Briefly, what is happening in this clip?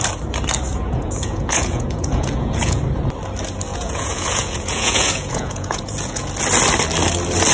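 Thin plastic carry bags crinkling and rustling as iced drinks in plastic cups are packed into them.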